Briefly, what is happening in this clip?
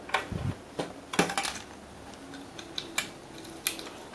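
Scattered light clicks and taps of a soldering iron and a CRT TV circuit board being handled.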